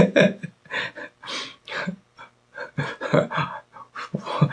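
A man's voice, soft and breathy, in short bursts.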